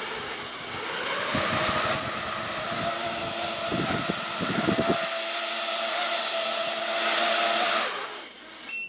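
Small racing quadcopter's brushless motors and propellers whirring in a hover, the motors surging erratically between idle and near full throttle. It doesn't sound quite right: the builder's best guess is that the 3D-printed carbon fiber nylon arms flex enough to throw the motor control into oscillation. The motors cut off about eight seconds in.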